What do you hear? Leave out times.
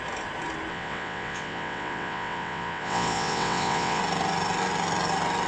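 Milling machine cutting across the side of a steam chest casting with a face mill.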